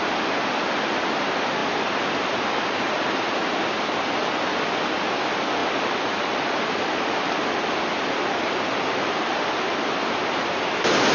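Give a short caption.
Lynn Creek's waterfall and rapids rushing steadily.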